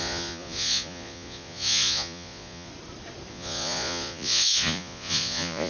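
Coloured pencil drawing straight lines along a plastic ruler on white card: a few short scratchy strokes, the last the loudest, then light knocks as the ruler is shifted across the card.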